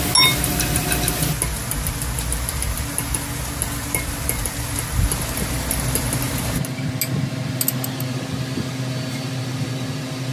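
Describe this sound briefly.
Julienned carrots stir-frying in a nonstick frying pan.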